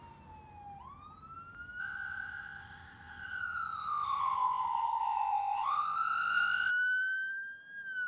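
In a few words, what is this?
siren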